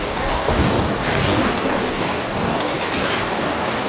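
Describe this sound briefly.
River water rushing and splashing close to the microphone around an inflatable packraft, with scattered short splashes and wind buffeting the microphone.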